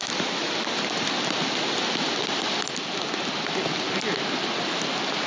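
Steady rain, an even hiss dotted with frequent sharp taps of drops landing close by.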